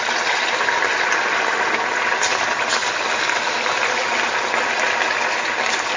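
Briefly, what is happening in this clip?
Potato and semolina balls deep-frying in hot oil in a stainless steel saucepan.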